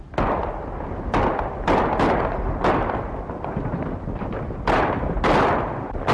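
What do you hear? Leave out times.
Horses galloping.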